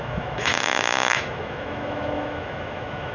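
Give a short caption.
MIG welder tacking a sheet-steel patch panel with short bursts of arc crackle.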